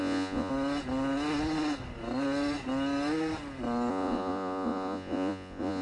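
1994 Yamaha YZ80's two-stroke engine under way, revving up and dropping back several times in quick succession, then holding a steady high pitch for about a second before easing off briefly about five seconds in and picking back up.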